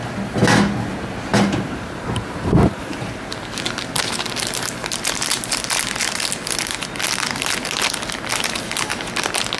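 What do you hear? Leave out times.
Separate light clicks and knocks of screws and a screwdriver on a motherboard in a steel PC case.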